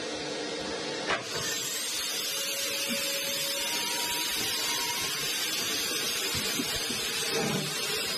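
Steady hiss of steam from a steam locomotive standing at a station platform.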